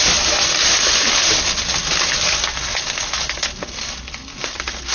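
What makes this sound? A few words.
plastic bag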